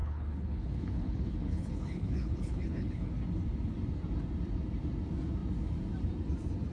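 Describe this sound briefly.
Jet airliner cabin noise at a window seat over the engine.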